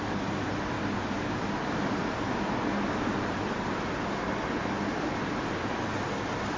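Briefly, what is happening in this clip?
Steady low drone like an idling diesel engine, with an even rumbling noise, holding level throughout.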